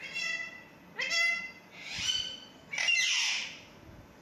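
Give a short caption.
Alexandrine parakeets squawking.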